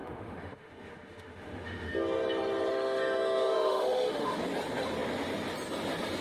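Diesel freight locomotive horn sounding a short blast, then a long blast of about two seconds, the end of its grade-crossing signal. The horn then gives way to the steady rolling noise of the freight cars passing.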